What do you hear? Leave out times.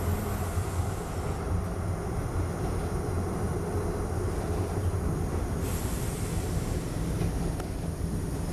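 Interior running noise of a tram under way: a steady low rumble of wheels on rail and running gear, with brief rises of higher-pitched rail noise a few times.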